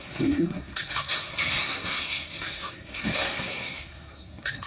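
Squeaky dog-toy squeaks played from a tablet app: several short, high squeaks, about one to two seconds apart, with two close together near the end. Rustling between the squeaks, and a short low grunt about half a second in.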